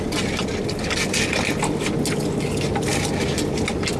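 Eating noises in a car: scattered small clicks and rustles of a plastic fork picking fries from a paper tray, and wet sounds of chewing and sipping a drink through a straw, over a steady low hum.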